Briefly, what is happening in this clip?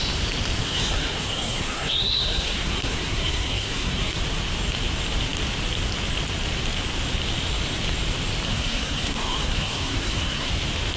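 Steady hiss of woodland ambience through a trail camera's built-in microphone.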